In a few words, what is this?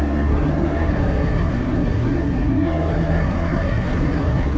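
motorcycle exhaust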